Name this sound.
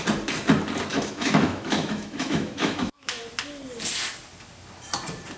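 wrench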